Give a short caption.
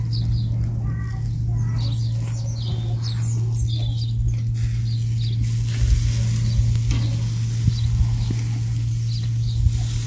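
Pork belly and chicken sizzling on a charcoal grill grate, with many small crackling pops scattered throughout. A steady low hum runs underneath.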